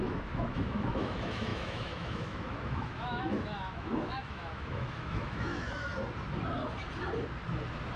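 A crowd of pigs grunting and squealing over a steady noisy din, with a run of short rising-and-falling squeals about three to four seconds in.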